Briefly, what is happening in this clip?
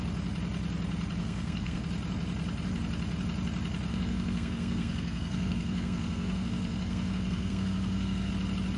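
1981 Yamaha Seca 750 motorcycle's air-cooled inline-four engine idling steadily just after a cold start.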